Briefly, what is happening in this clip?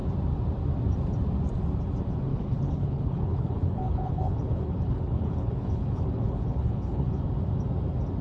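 Steady low rumble inside a moving car's cabin: tyres rolling on asphalt and the engine running at cruising speed.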